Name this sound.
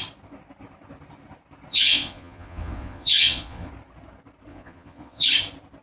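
budgerigar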